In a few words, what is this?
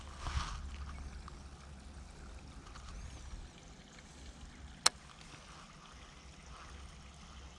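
wind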